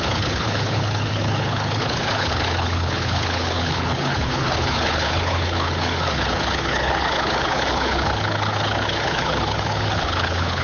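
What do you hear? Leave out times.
Light helicopter flying low overhead.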